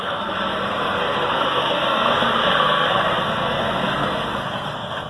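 DAF XF articulated lorry pulling a curtainsider trailer slowly past at close range. Its diesel engine and tyre noise swell to a peak about halfway through, then fade as it moves away.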